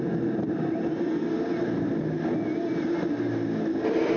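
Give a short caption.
Car driving at a steady speed.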